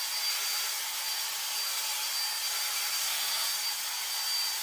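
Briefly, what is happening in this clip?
A household appliance's motor running with a steady rush of air and a thin high whine.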